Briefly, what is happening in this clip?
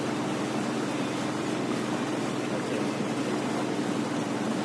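Small motorboat under way on a lake: a steady rushing noise of water and air going past, over a constant low engine hum.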